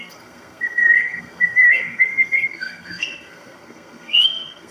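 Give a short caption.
Budgerigars chirping in short, high calls.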